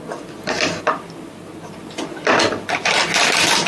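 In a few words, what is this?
tableware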